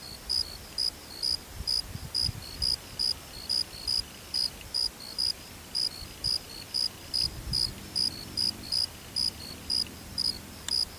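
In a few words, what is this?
cricket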